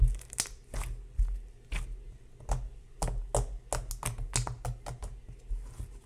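Hands kneading and stretching slime, with irregular sharp pops and crackles, several a second, as it is squeezed and pulled.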